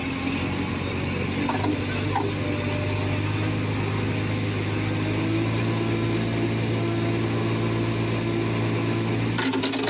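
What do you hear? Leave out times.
Heavy diesel engine running steadily under load as a chain hooked to a backhoe bucket hauls a loaded trolley stuck in mud.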